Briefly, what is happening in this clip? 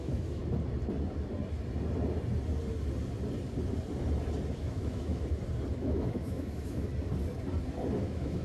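Vintage tram running on its track: a steady low rumble with occasional rattles.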